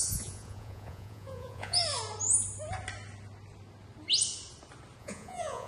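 Young macaques giving about five short, very high-pitched squealing calls, several sliding down in pitch.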